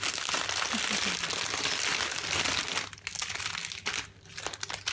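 Plastic snack-bag packaging crinkling as hands open a bag of individually wrapped crepes and pull the wrapped rolls out. The crinkling is dense for about three seconds, then turns to quieter handling with a few light clicks.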